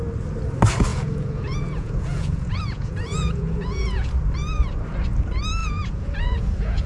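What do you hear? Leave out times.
Newborn kittens mewing.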